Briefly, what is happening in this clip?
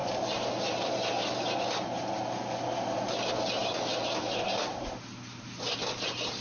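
Metal ladle scraping rapidly and clanking against a steel wok as egg fried rice is stir-fried, over a steady low hum.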